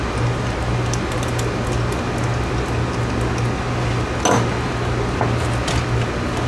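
Light clicks and taps of a screwdriver and hands working on a cassette deck's metal chassis and mechanism, with one sharp metallic click about four and a half seconds in and a smaller one a second later, over a steady low hum.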